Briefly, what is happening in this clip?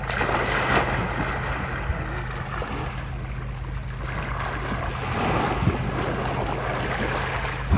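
Water sloshing and splashing as Asian elephants swim, coming in surges.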